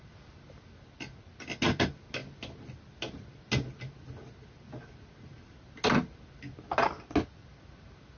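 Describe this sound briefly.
Screwdriver turning screws into a Singer 360 knitting machine's knit contour unit, with small metal and plastic clicks and ticks.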